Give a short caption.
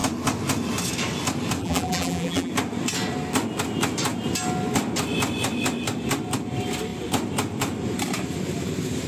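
Knife chopping shawarma meat on a steel tray.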